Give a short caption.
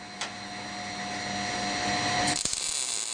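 MIG welder tack-welding small steel plates onto a car's sheet-metal panel.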